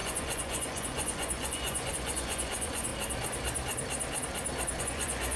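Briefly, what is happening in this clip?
Small model Stirling engine with a brass flywheel and glass cylinder running steadily, its mechanism making a rapid, even ticking.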